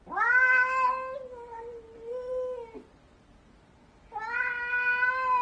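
Domestic cat meowing at a window in two long, drawn-out, steady calls, a second or so apart. It is the call this cat gives when it sees another cat outside.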